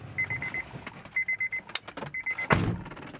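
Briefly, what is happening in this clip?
Car interior sound.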